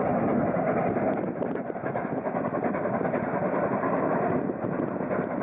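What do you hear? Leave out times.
Steam locomotive hauling a train of coaches along the line, working steadily: a continuous rough mix of exhaust and the rumble of the train.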